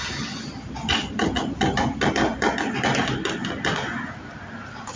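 Trading cards being handled in the hand, a quick irregular run of light clicks and snaps for about three seconds.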